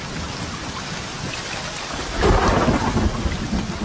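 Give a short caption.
Thunderstorm: several long, deep rolls of thunder swelling and fading over a steady hiss of rain.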